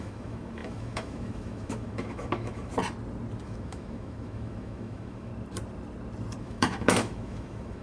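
Washi tape being handled and pressed onto a paper planner page: scattered light taps and rustles, then two sharp clicks close together about seven seconds in as scissors cut the tape.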